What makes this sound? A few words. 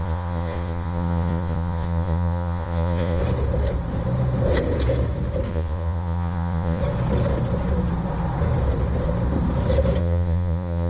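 buggy engine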